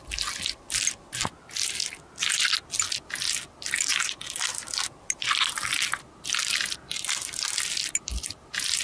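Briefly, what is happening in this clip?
Many short, close-up scraping and crunching strokes of cosmetic product being worked with a spatula.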